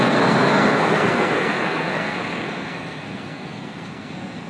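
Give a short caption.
Pacific Ocean surf on a sandy beach.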